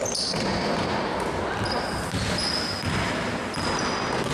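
A basketball bouncing on the court floor about once or twice a second, with sneakers squeaking as players cut and run, the hits echoing through the gym.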